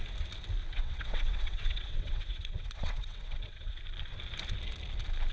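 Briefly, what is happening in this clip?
Mountain bike riding down a rough dirt singletrack: a constant low rumble of wind and tyre noise on the camera microphone, with frequent knocks and rattles as the bike bounces over bumps.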